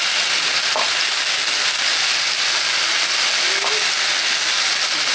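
Paneer pieces sizzling steadily in oil on a hot tawa over full flame as teriyaki sauce is spooned over them. There is a single light click about a second in.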